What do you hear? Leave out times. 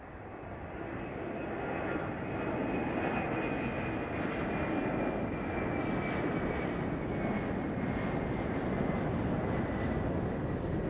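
Airbus A300-600 freighter's Pratt & Whitney PW4158 turbofans at takeoff power as the jet lifts off and climbs out.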